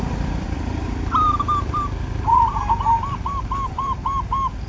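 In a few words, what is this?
bird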